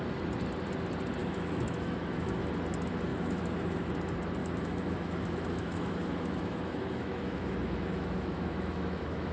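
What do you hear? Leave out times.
Steady road and engine drone heard inside a car's cabin on the highway.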